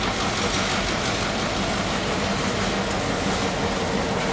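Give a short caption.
Freight train of loaded lumber centerbeam flatcars rolling past with wheel clatter, over the steady hum of a BNSF EMD GP38-2 locomotive's two-stroke V16 diesel, which grows louder as the locomotive draws near.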